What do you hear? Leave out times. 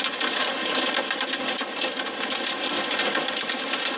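Rain and hail pelting the car's roof and windshield, heard from inside the cabin as a dense, irregular patter of sharp ticks over a steady hiss.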